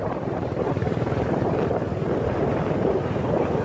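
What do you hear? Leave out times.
Small motorcycle running steadily along the road, heard from the pillion seat, with wind rushing over the microphone.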